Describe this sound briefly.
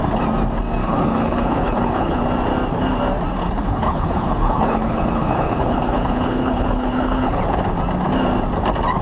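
Cross-country rally car's engine running hard on a rough stage, its pitch rising and falling in steps with throttle and gear changes, over a constant rumble with knocks from the track.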